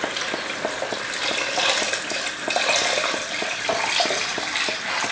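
Water poured steadily into a large pot of stew ingredients, splashing, easing off near the end.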